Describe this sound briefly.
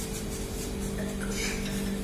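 Origami paper being handled and pressed flat on a hard, glossy tabletop: a few short taps and paper rustles.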